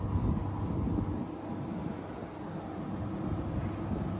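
Steady low mechanical drone, holding several fixed low tones, over an uneven low rumble.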